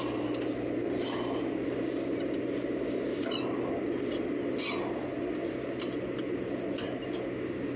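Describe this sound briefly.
Car interior while driving: steady road and engine noise with a constant low hum, broken by a few sharp clicks.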